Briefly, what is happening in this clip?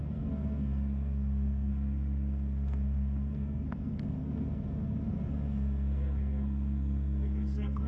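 Excavator's diesel engine running steadily under load, heard from inside the cab, with hydraulics whining on and off as the boom works.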